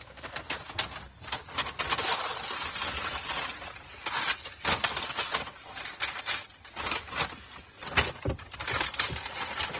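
Paper napkin or wrapper being crumpled and rustled in a hand close to the phone's microphone, a continuous run of crinkling crackles.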